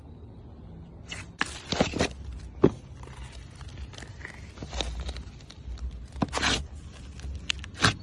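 Clear, glossy slime squeezed and pressed by hand, giving irregular sticky clicks and crackling pops, with a few sharper snaps.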